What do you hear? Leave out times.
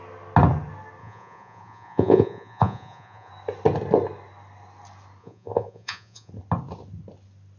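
A metal fork knocking, clinking and scraping against a glass dish as food is forked out of it.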